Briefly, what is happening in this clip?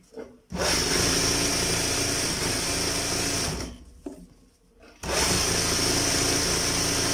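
Electric sewing machine stitching free-motion embroidery on hooped fabric.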